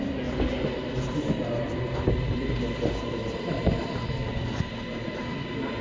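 Handling noise on a GoPro's own microphone as the camera is held and turned in a hand: rubbing and irregular knocks over a low rumble, with a faint steady high hum underneath.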